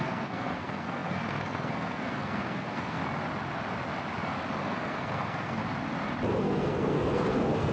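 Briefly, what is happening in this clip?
Marine Corps CH-53 heavy-lift helicopter running, with turbine and rotor noise across several edited shots.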